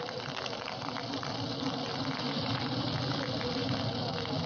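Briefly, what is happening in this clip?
A brushwood pyre burning, with steady crackling.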